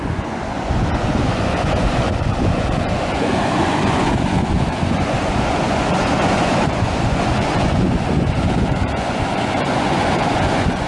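Mountain creek cascading down bare rock slabs: a steady rush of whitewater, with wind buffeting the microphone.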